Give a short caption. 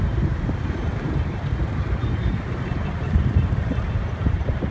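Motorbike traffic: many scooter engines running close by, with a steady low engine and road rumble.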